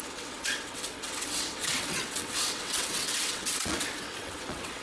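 A handful of short, sharp crackles and clicks over soft rustling: plastic-wrapped cheese cracker packs being handled and crinkled. The loudest, with a dull thump, comes just before four seconds in.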